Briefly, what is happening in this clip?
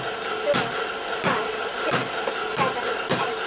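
A small rubber play ball bounced by hand over and over on stone paving slabs.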